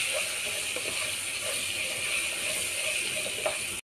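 Sliced onions sizzling in hot oil in a pan as they are stirred in, a steady frying hiss.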